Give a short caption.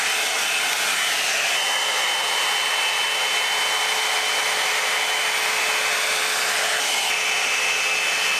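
Drybar Double Shot oval blow-dryer brush running steadily: a constant rush of fan and hot air with a faint high whine. The sound shifts slightly now and then as the brush is drawn through long hair.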